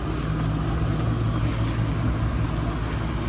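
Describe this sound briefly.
Shuttle bus engine running with a steady low hum, and a few faint clicks.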